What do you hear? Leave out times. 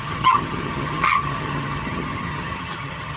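Puppies yipping and whining in short, high calls, about seventeen of them at irregular intervals, as two pups squabble over food.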